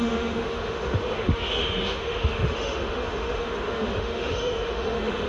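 Swarm of honey bees giving a steady buzzing hum as they cluster on a branch and crawl down into a nucleus box. A few soft low thumps come in the first half, with faint high chirps in the background.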